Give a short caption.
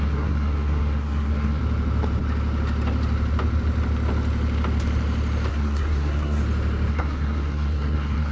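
Heavy diesel engine idling steadily, a deep unbroken hum, with a few short light knocks now and then.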